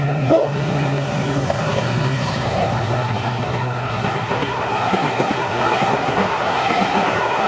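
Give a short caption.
Passenger train hauled by a Class 88 locomotive passing close by at speed.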